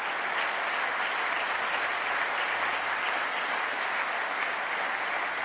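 Large audience applauding, a steady dense clapping that eases off slightly near the end.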